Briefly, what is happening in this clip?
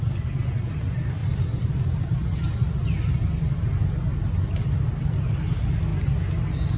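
Outdoor ambience.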